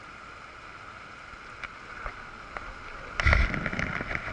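Steady heavy rain falling on a tent canopy, a continuous hiss. About three and a half seconds in, louder knocks and rustling with a low rumble come in.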